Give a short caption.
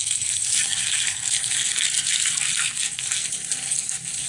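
Water from a garden hose splashing and trickling over a grass trimmer's cutting head, shaft and blade guard, rinsing off grass and mud.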